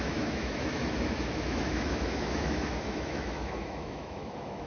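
Meitetsu electric train, the rapid limited express for Toyohashi, running past at speed on the adjacent tracks with a loud rumble of wheels on rails. The noise eases off about three and a half seconds in as the last car goes by.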